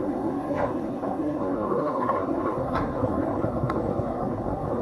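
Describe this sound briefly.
Wheel balancer spinning a tyre-and-wheel assembly for a balance check.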